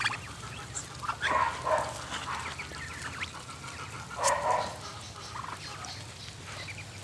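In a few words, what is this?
duck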